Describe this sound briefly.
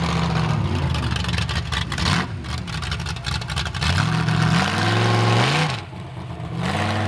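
Chevy square-body mud truck's V8 running through open headers, revved up and falling back several times, with a rapid, choppy exhaust beat between the revs.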